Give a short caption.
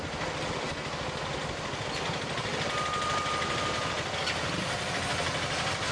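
Motorbike engine running steadily under wind and road noise, heard from the bike itself while it rides through traffic.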